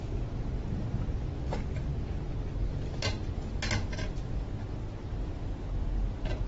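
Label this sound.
handling craft materials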